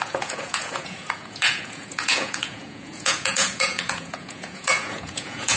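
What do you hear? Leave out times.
A spoon stirring thick flour batter in a bowl.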